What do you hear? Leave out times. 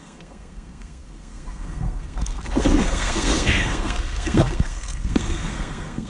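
Water splashing as a hooked fish thrashes at the surface and is scooped into a landing net.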